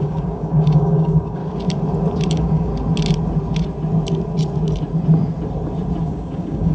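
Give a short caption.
Small clicks, taps and scraping of hard plastic and metal parts as a compact weapon light is adjusted and fitted to a Sig P365 pistol.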